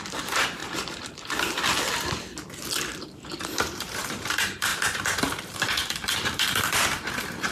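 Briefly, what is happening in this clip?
Close-miked chewing of crunchy tacos, with crisp crunches and bites scattered throughout.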